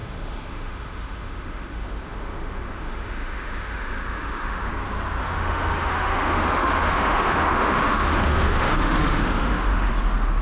tandel, veianerstrooss, traffic
At the through road of the village. The sound of the dense traffic, starting with a bus that comes from the nearby bus station.
Tandel, Veianerstrooss, Verkehr
An der Durchgangsstraße des Dorfes. Das Geräusch von dichtem Verkehr, es beginnt mit einem Bus, der aus dem nahe gelegenen Busbahnhof kommt.
Tandel, Veianerstrooss, trafic
Sur la route qui traverse le village. Le bruit d’un trafic intense ; cela commence par un bus en provenance de la gare routière située à proximité.